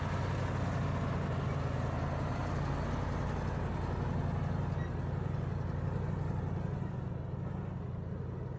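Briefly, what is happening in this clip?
Heavy diesel engine running steadily.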